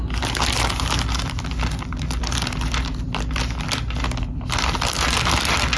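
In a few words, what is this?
plastic bag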